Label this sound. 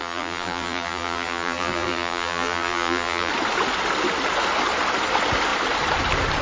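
running water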